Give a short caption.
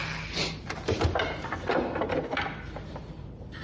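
Clicks, rattles and scraping from screws being backed out and the side plate being worked off a Minn Kota Powerdrive trolling motor's head.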